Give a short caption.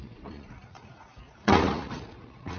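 Stunt scooters banging on skatepark ramps: a few hard thuds and clacks of decks and wheels landing.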